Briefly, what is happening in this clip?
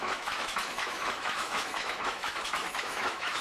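Hattersley single-width loom weaving Harris tweed, treadle-driven: a fast, steady clatter of shuttle and beater.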